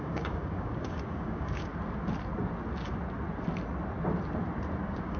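A steady low vehicle rumble with scattered faint clicks, and a short thump near the end.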